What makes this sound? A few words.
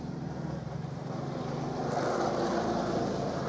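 vehicle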